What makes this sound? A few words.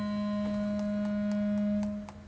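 pit percussion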